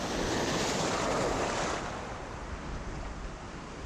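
Shallow ocean surf washing in around a wader: a wave rushes in, loudest about a second in, then settles to a steady wash.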